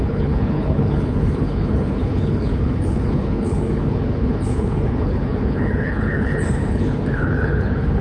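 A few brief, very high-pitched animal chirps, about four in the middle stretch, over a steady low hum.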